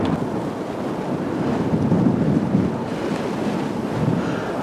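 Strong blizzard wind buffeting the microphone: a steady low rush of noise that swells in gusts and eases again.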